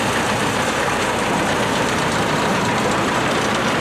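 Vintage road roller's engine running steadily as the roller rolls slowly past.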